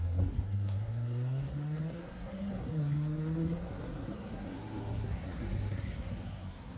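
A motor vehicle's engine accelerating on the street. It rises steadily in pitch, dips once about three seconds in, climbs again, then fades as the vehicle moves off.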